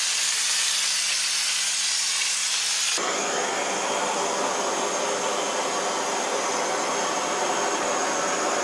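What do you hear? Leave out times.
Compressed air hissing through a gravity-feed hopper spray gun as it sprays the non-combustible insulation coating, in two stretches with a short break.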